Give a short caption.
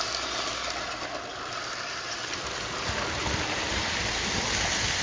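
Model train running on a layout's track close by: a steady rumble and rattle of wheels on the rails with the motor's whir.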